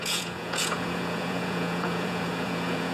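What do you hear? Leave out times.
Ratchet wrench clicking in short runs as it turns the clutch nut on a Homelite XP-1020 chainsaw, the engine being turned over against the stop.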